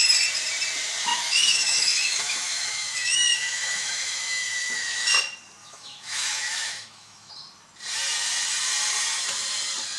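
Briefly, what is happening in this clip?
Electric drive motors and gearboxes of a radio-controlled Bruder CAT D11 bulldozer running. They make a mechanical whine whose pitch keeps wavering as the speed and load change while it pushes its blade through the sandy material. The whine cuts out briefly several times as the dozer stops and starts.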